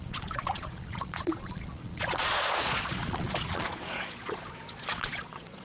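Water splashing and sloshing in the shallows as a stranded Humboldt squid thrashes and turns itself over. There are many small splashes and drips, and one louder rushing splash about two seconds in.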